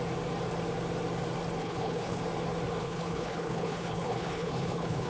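Steady low machine hum with a constant pitch, such as a fan or appliance motor, unchanging throughout.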